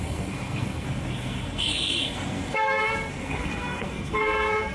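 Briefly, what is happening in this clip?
Vehicle horns honking in street traffic.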